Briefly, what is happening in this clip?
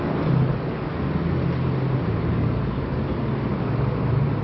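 City street traffic: car and truck engines running and tyres on the road, a steady rumble.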